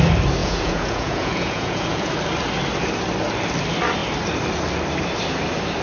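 Steady sizzling hiss of a pan of beef tripe curry cooking on the stove, with a dull low thump at the very start.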